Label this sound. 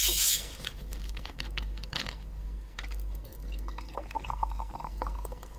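soda bottle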